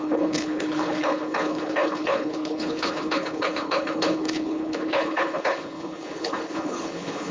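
Irregular hard clicks and knocks as the chair's legs are handled and fitted to the corners of its frame, with a cluster of sharper knocks in the first half. A steady low hum runs underneath.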